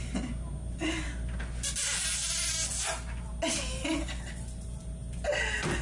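A woman laughing in short bursts, with a longer breathy stretch about one and a half seconds in, over a steady low hum.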